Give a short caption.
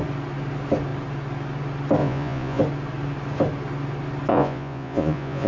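A kitchen knife cutting slices of bottle gourd into strips on a plastic cutting board.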